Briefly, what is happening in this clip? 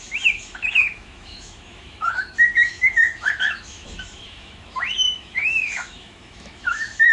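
Cockatiel singing: a run of short whistled phrases that glide up and down in pitch, broken by brief pauses.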